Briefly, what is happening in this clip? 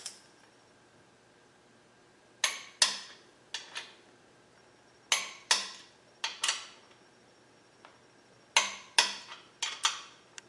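Click-type torque wrench clicking on main bearing cap bolts. Each click signals that a bolt has reached its set torque of 50 foot-pounds.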